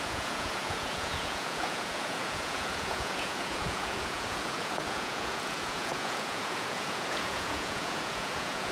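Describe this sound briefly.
A shallow rocky stream running steadily, a constant rush of water over riffles.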